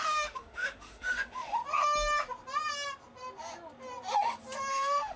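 A baby crying and fussing in a series of high, wavering cries, with a short low thud a little over one and a half seconds in.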